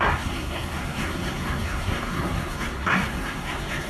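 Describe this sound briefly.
Chalk scratching on a classroom blackboard as a word is written, with a few sharp taps of the chalk against the board.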